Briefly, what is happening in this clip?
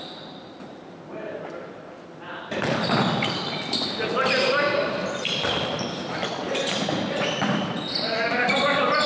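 Handball practice on an indoor court: balls bouncing and thudding on the wooden floor, with sports shoes squeaking and players' voices calling out, echoing in a large hall.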